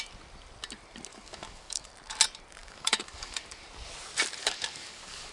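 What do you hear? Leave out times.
A series of sharp, irregular clicks and snaps.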